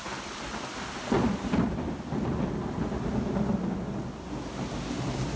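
Thunder during a heavy tropical electrical storm: a sudden crack about a second in, then a long low rumble rolling on. Rain hisses underneath.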